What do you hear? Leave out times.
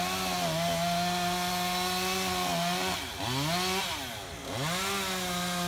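Gas chainsaw revving to full throttle and cutting into a pine trunk, its pitch sagging a few times as the chain loads in the cut.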